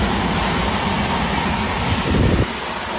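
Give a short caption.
Steady rushing air-and-machine noise of a rooftop air-conditioning unit as its belt-driven three-phase blower is started.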